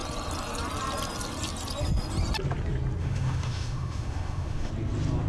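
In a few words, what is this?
water stirring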